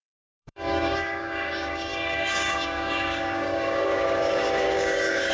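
Locomotive air horn sounding one long chord of several steady notes. It starts abruptly about a second in. Near the end a sudden loud burst of noise joins it.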